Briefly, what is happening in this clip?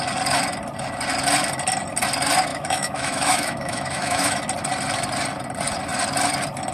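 Steady running noise of a forge air blower feeding a charcoal fire, with irregular scrapes and clicks as the blade is pushed about in the coals.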